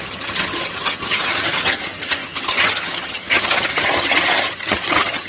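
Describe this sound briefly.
Onions and greens frying softly in a wok.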